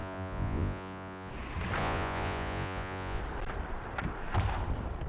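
Ice hockey play heard from a helmet-mounted camera: skate blades scraping and cutting on the ice, with sharp clacks of sticks and puck scattered throughout and a steady rumble from movement on the microphone. A louder skate scrape comes about one and a half seconds in.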